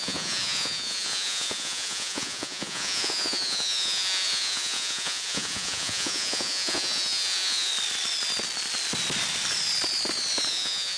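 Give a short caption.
Fireworks display: dense, continuous crackling and popping of bursting shells and sparks.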